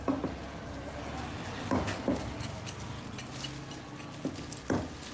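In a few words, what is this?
fish scaling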